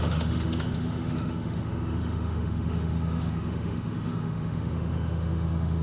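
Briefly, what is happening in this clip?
Lawn mower engine running steadily as it crosses the lawn.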